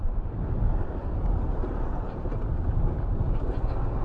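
Motorcycle riding along the road: a steady rumble of engine and road noise mixed with wind on the microphone.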